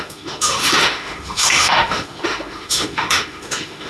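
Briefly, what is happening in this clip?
Crisp, hollow fuchka (pani puri) shells crackling as they are broken open with a thumb and crunched while eaten. The crackles come in a few short bursts.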